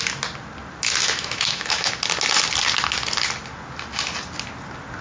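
A plastic snack wrapper crinkling as it is torn open by hand. It starts abruptly with a dense run of crackles about a second in, which thins to scattered crinkles after about three seconds.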